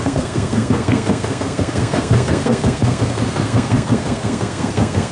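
Paddle steamer's paddle wheels thrashing the water: continuous deep churning and splashing.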